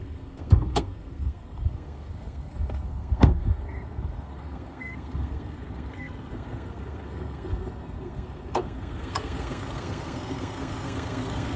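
Subaru Forester XT's turbocharged flat-four idling while the hood is released and raised: a few sharp clacks and knocks from the latch and hood, the loudest about three and a half seconds in. The engine grows a little louder in the last few seconds as the hood comes up.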